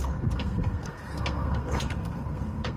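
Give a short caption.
Hydraulic floor jack being pumped by its long handle to raise a pickup truck.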